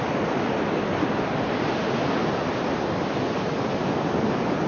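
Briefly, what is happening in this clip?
Small sea waves running up onto the shore: a continuous wash of surf.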